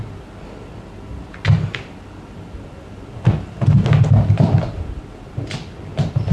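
A cat's paws thudding and scratching on carpet and floor as it pounces and scrambles: scattered soft thumps and clicks, with a busy flurry of them in the middle.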